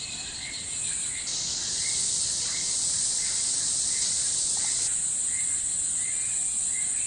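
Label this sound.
insects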